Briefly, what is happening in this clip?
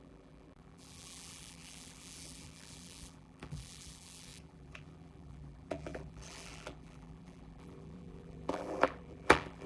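Objects being handled and set down on a wooden desk.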